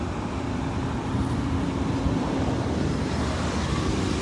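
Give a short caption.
A car going by on the street.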